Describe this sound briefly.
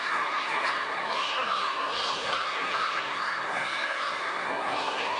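Young girls shouting a cheer chant together, loud and continuous, with a crowd cheering along.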